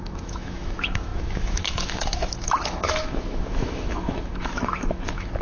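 Frozen ice being bitten and chewed close to the microphone: scattered sharp cracks and crunches over a steady low hum.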